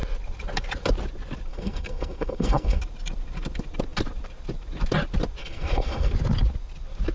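Hands handling the wiring harnesses and connectors on the back of a car's factory radio unit: scattered small clicks, taps and rustles.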